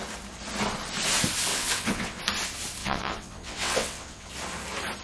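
Loose wood shavings on a coop floor rustling and scuffing as they are stirred about underfoot, in several uneven pushes.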